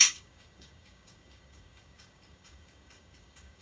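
A metal spoon taps once against a glass of flour, a sharp clink about a quarter second in, ending a quick run of taps. After it, faint regular ticking, about four or five a second, over near silence.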